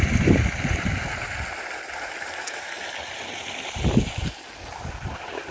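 Wind buffeting a phone's microphone in irregular low gusts, with a lull in the middle, over a steady outdoor hiss.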